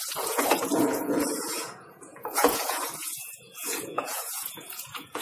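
Wooden spatula stirring fusilli pasta in a thick white sauce in a steel pot: wet stirring and scraping in irregular strokes, with a short pause about two seconds in.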